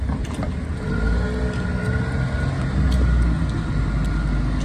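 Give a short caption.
A car running along the street nearby.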